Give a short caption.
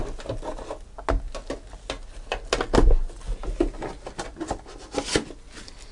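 Clear plastic shrink wrap crinkling and tearing as it is peeled off sealed trading-card boxes, in an irregular run of crackles and sharp ticks, with light knocks of the cardboard boxes being handled.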